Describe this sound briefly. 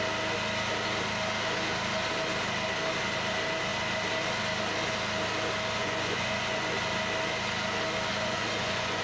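Salt spreader's machinery running at a steady speed, driving the rubber chevron conveyor belt along the hopper floor: an even mechanical hum with several constant tones.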